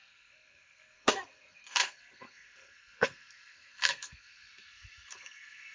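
Axe striking a wooden log: about five sharp chopping blows, roughly one a second, over a steady high hiss.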